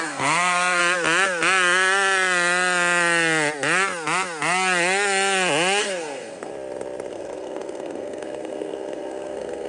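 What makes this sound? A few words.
chainsaw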